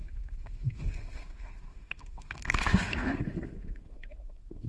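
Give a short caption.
Seawater sloshing and gurgling around a waterproof action camera as it goes in and out of the sea beside a small sailboat's hull.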